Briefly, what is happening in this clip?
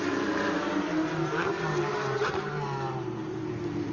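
Race car engines running at speed, their pitch rising and falling as they rev and pass.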